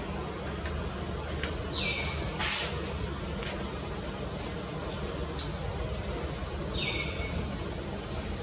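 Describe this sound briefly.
Outdoor ambience with a steady hiss and high chirping calls.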